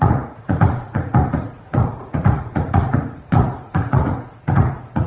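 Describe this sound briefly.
Two basketballs dribbled alternately on a hardwood floor.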